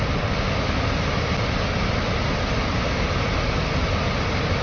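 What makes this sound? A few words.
dam spillway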